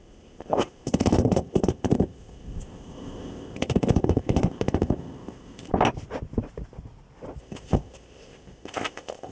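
Short bursts of scratchy rubbing as a felt hat body is worked down over a wooden hat block, with a few single knocks in between.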